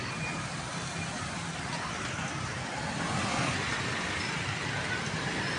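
Steady road traffic noise from passing vehicles, with some voices mixed in.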